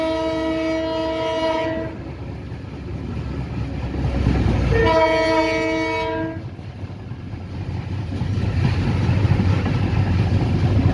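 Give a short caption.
Multi-tone chord horn of the train's EMD GT26CW diesel locomotive, sounding in two blasts.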